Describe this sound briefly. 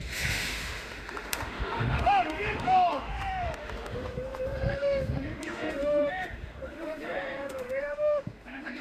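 Players and onlookers shouting across a football pitch in high, raised voices during play.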